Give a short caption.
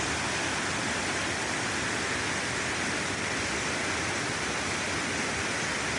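A small woodland stream in flood after a storm, muddy water rushing over rock ledges in small waterfalls and cascades, a steady continuous rush of water.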